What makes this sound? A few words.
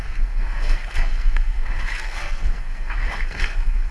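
water splashing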